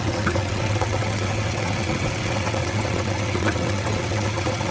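Jeep Cherokee XJ's 4.0-litre straight-six idling steadily, heard from beneath the engine, with a rattle whose source the owner has not found; he has checked that the flex plate is tight and not cracked.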